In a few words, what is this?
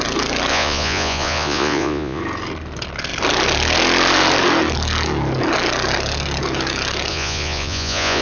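go-kart engine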